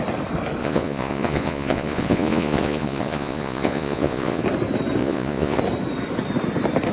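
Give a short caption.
Dense, continuous crackling and popping of many fireworks and firecrackers going off together, with a few louder bangs standing out now and then.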